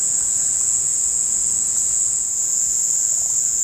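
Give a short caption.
Steady, high-pitched drone of an insect chorus, unbroken throughout.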